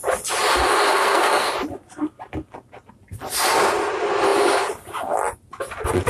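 A pink latex balloon being blown up by mouth: two long breaths puffed into it, each lasting a second and a half or more, with short quiet pauses between them. A few short clicks follow near the end.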